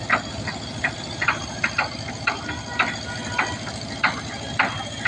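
Repeated sharp hammer blows, about two a second and not quite regular, on the timber blocking and wedges under a wooden boat's hull, over the steady hum of an engine running.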